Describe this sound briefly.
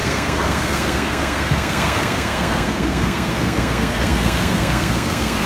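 Steady rush of sea water surging in a sea cave.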